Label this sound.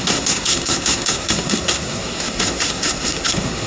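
paintbrush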